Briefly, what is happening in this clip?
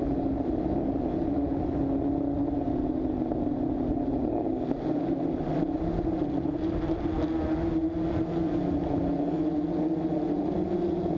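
DJI Flame Wheel F550 hexacopter's six electric motors and propellers humming steadily in hover, heard from the camera on board, the pitch wavering slightly as the throttle adjusts.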